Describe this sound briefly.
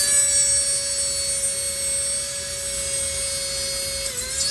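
Micromotor carving handpiece running with a steady high whine, its burr grinding into wood to enlarge a hole to fit a wire leg.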